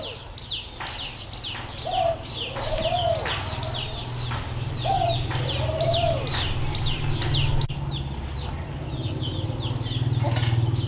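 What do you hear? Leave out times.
Chickens calling: rapid, high peeping calls throughout.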